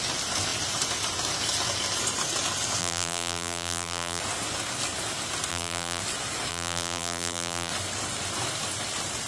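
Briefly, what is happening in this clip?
Heavy monsoon downpour: a dense, steady hiss of rain on the ground, standing water and trees. A low steady hum runs underneath it.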